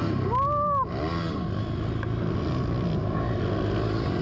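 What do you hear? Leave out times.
Honda CRF110F pit bike's small single-cylinder four-stroke engine running hard under race riding, its revs rising and falling with the throttle.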